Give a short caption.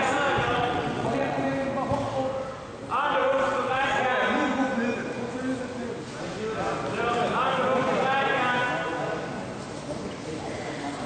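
Men's voices talking and calling out in bursts in a large sports hall.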